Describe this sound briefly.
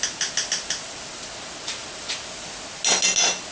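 A metal teaspoon clinks and taps against a spice jar and a frying pan as turmeric is scooped and tapped out.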